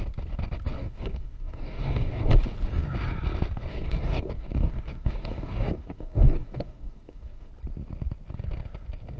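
Irregular knocking and scraping on a small boat, over a low rumble, with two sharp loud thumps about two and six seconds in.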